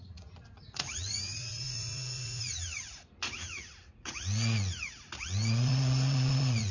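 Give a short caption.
12 V motorbike/quad bike DC starter motor run straight off a battery lead, with no load: about seven short runs.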